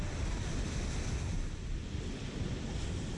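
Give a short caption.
Wind buffeting the microphone with a low rumble that rises and falls, over the steady wash of surf at the shoreline.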